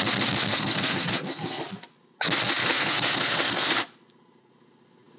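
Large pneumatic impact wrench hammering on the nut at the end of a hydraulic cylinder rod, in two bursts of about two seconds each, as it tries to break the stubborn nut loose. From about four seconds in, the shop air compressor runs, its hum slowly rising as it charges back up.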